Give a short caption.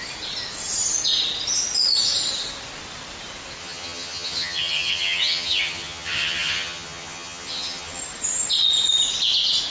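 Birds singing, three short spells of chirps and quick trills, faint, over a steady outdoor background.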